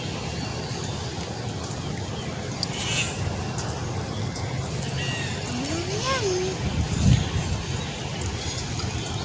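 Steady low outdoor rumble, with a person's short drawn-out vocal sound that rises and then falls in pitch about five and a half seconds in, and a soft thump just after it.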